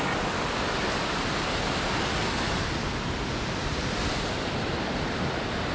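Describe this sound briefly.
Small waves washing up and drawing back over a sandy beach.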